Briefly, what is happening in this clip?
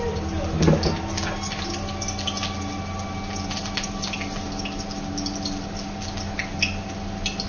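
Hot cooking oil sizzling and crackling in a steel kadai on a gas burner, with many sharp little pops, as spices fry in it.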